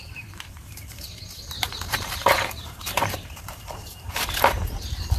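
Hands tearing apart the root-bound root ball of a snake plant: scattered rustles and crackles of roots and packed soil, with one sharper click a little past the middle.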